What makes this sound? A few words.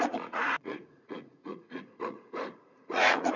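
gorilla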